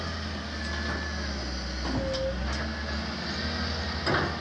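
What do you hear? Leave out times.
Wheel loader's diesel engine running steadily with a low hum.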